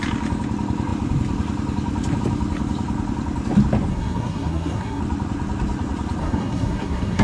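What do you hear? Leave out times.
Small fishing boat's engine running steadily, a constant low drone.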